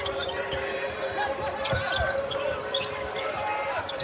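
Basketball game sound on a hardwood court: the ball being dribbled in short knocks, with sneakers squeaking and the arena crowd's steady noise underneath.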